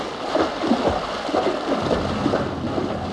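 A camel wading through shallow muddy water, its feet splashing and sloshing with each step. A low steady rumble comes in about halfway through.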